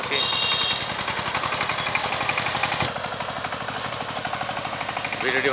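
Two-wheel power tiller's single-cylinder diesel engine running steadily under load while ploughing wet paddy mud, with a rapid, even chugging beat.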